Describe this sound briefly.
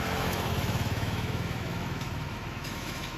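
Truck engine running steadily to power a truck-mounted crane lifting a steel shipping container.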